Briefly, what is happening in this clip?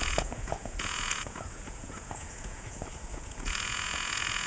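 Hoofbeats of a bay gaited horse walking over packed dirt and grass.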